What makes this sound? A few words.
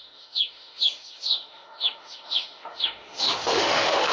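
car crash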